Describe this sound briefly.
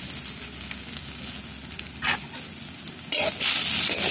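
Chopped vegetables frying in hot oil in a metal kadhai.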